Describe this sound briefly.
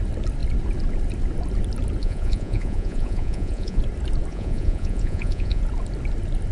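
Aquarium air stone bubbling: a steady stream of bubbles rising and trickling up through the water, with small pops scattered throughout.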